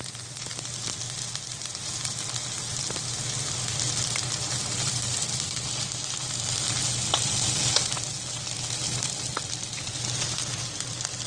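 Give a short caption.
Fish fillets frying in oil on a non-stick frying pan liner: a steady hiss with scattered pops and crackles, growing louder in stretches.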